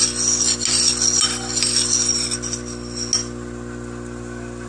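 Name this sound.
spoon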